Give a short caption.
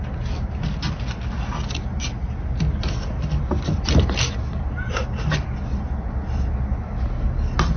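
Small claws clicking and scratching on the plywood of a wooden kitten nest box, scattered taps over a steady low rumble.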